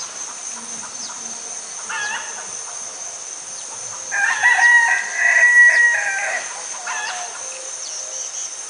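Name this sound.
rooster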